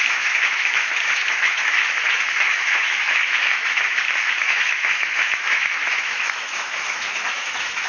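Congregation applauding: dense, sustained clapping that eases off slightly near the end.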